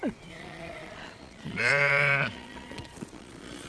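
Zwartbles sheep bleating close up: a quieter, longer call, then one loud bleat lasting under a second, a little before the middle.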